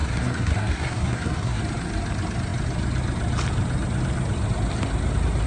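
Honda Acty kei truck's small three-cylinder engine idling steadily, with two light clicks in the second half.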